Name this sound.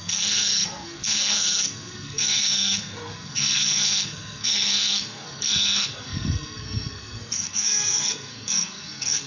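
rotary tool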